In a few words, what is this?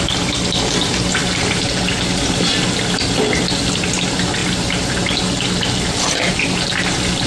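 frying oil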